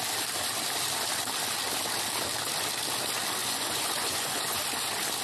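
Steady gush of water pouring out of a wide black pipe and splashing onto wet, muddy ground.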